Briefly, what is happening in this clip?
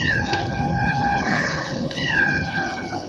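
Young kittens mewing.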